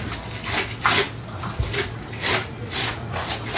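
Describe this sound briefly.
Knife slicing along a large arapaima, cutting the thick scaled skin away from the flesh.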